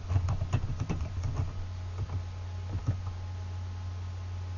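Typing a password on a computer keyboard: a quick run of keystrokes in the first second and a half, then two or three more, over a steady low hum.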